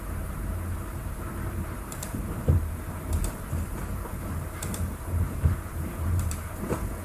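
A few faint computer-mouse clicks, a second or more apart, over a low steady background rumble.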